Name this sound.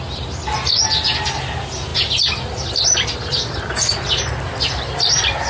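bird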